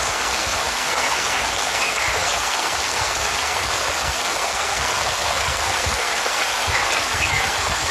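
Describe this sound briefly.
Shallow stream running steadily over a stony, pebbly bed.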